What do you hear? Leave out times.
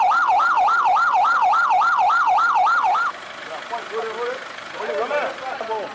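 Ambulance siren in a fast yelp.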